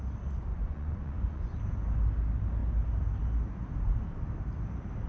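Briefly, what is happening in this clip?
Outdoor ambient noise: a steady low rumble.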